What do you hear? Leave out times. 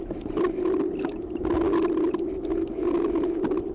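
Underwater sound picked up by a submerged camera.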